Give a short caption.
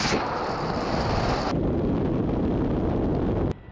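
Kamov Ka-52 attack helicopter across edited shots.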